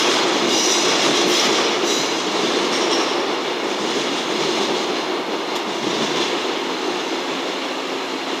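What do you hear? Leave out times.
Container flatcars of a long freight train rolling past, wheels clacking over rail joints.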